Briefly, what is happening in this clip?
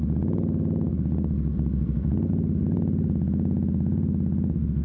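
ATV engine running loud and steady up close, as the quad is ridden.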